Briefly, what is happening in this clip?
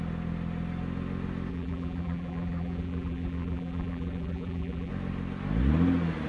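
Nissan GT-R's 3.8-litre twin-turbo V6 exhaust idling steadily.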